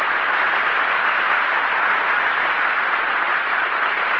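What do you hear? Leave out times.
Studio audience applauding steadily.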